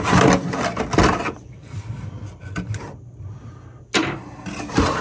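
Cardboard box and the plastic fill valve inside it being handled as the valve is pulled out: rustling and light knocking in two spells, with a quieter stretch between.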